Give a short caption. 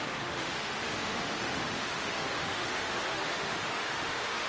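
Ocean surf breaking and washing in the shallows: a steady, continuous rush of waves.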